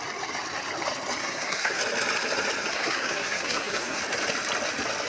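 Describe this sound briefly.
Water from a 5 hp solar pump gushing out of the outlet pipe and splashing into a concrete tank: a steady rushing splash.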